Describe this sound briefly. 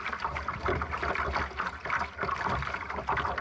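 Water rushing and splashing along the hull of a small sailing dinghy as it moves under sail, steady throughout, with an uneven low rumble of wind on the microphone.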